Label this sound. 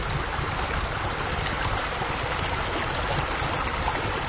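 waterfall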